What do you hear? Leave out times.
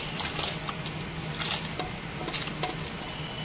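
Hot water poured from a steel pot into a plastic colander to drain parboiled potato fries.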